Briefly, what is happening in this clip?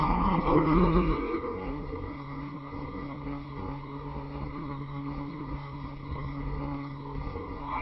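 ATV engine running steadily at low speed.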